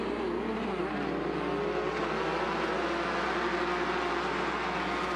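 A pack of Limited Buggies' 1600 cc Volkswagen-based engines running together at a steady pace, several engine notes overlapping with none revving out, as the field circulates bunched up under caution.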